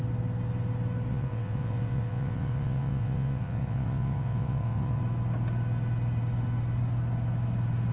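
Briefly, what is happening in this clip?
Concrete mixer truck's diesel engine running at a steady speed: an unchanging low drone with a steady whine above it, with no revving.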